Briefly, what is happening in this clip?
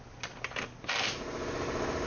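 Cordless power tool running bolts down on a cylinder head in short whirring bursts, with scattered clicks and two sharp metallic knocks.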